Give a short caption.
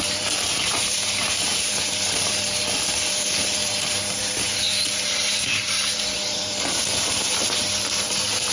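Vacuum cleaner running steadily, a hiss with a motor hum, while its wand sucks up a mix of confetti, sequins and small plastic bits from a carpet mat. Frequent sharp clicks and rattles come as the pieces are pulled up the tube.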